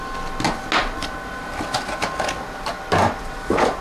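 Sealed trading card packs being set down and stacked on a wooden table: a handful of light taps and rustles, the sharpest about a second in, with two longer scuffs near the end.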